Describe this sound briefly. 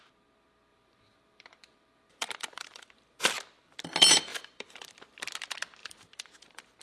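Hands opening a cardboard box of breading mix, tearing its paper pouch and handling a plastic zipper bag: crinkling and rustling in short spurts.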